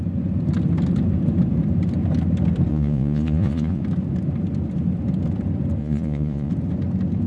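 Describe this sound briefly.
Car driving on a gravel road, heard from inside the cabin: a steady low tyre and road rumble with scattered small ticks.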